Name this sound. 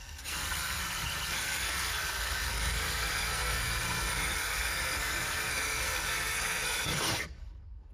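drill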